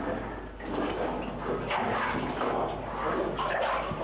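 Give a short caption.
Waist-deep water sloshing and splashing in irregular surges as people wade through a flooded mine tunnel.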